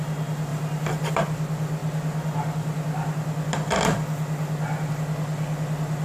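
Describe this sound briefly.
Steady low hum from the electric ceramic cooktop, with two clanks of the stainless steel saucepan being shifted on the glass top.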